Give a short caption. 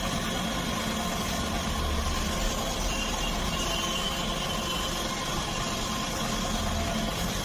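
Steady mechanical hum of a running motor under the air hiss of a gravity-feed spray gun laying paint onto a motorcycle fuel tank.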